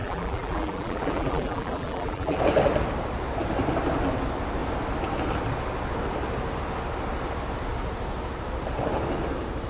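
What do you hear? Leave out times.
Traffic noise at a stop in city traffic.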